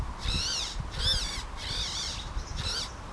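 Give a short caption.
Birds calling: four short falling chirps.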